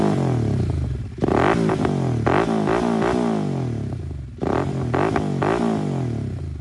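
Royal Enfield Continental GT 650's parallel-twin engine, fitted with an aftermarket stainless-steel exhaust, being blipped: a series of sharp throttle blips, the revs falling back after each one. It settles back toward idle near the end.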